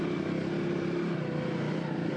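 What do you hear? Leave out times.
Single-cylinder 115cc cub motorcycle engine running hard under load off-road.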